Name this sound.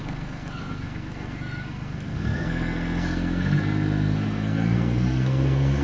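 engine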